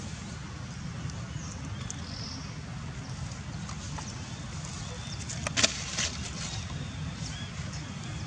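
Outdoor ambience: a steady low rumble of wind on the microphone with faint high chirps, broken about six seconds in by a sharp crackle, the loudest sound.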